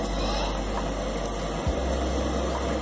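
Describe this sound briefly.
Frozen paratha sizzling steadily on a hot iron tawa, with a few light taps and scrapes of a metal spatula.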